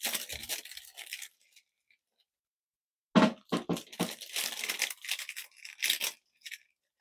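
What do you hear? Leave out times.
Thin packaging wrap being rustled, crinkled and torn off plastic parts in irregular bursts with short pauses, with a few sharp knocks of the hard plastic pieces.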